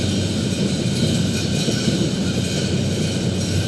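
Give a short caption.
Steady low outdoor rumble with no change and no distinct events, with faint steady high tones above it.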